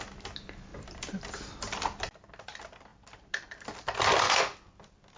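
Small plastic clicks and taps of LEGO bricks being handled and pressed together, with one louder half-second rustle of plastic parts about four seconds in.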